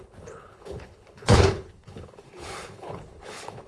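A house door shut with a single loud thump about one and a half seconds in, followed by two softer swishes.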